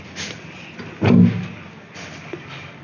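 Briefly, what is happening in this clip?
Long metal digging bar thrust down into a narrow hole in packed soil.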